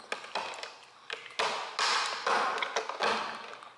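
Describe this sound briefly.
Baby macaque eating strawberries close up: irregular clicks and smacks of biting and chewing.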